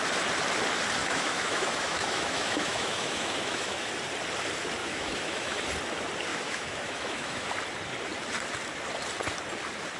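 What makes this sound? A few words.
stream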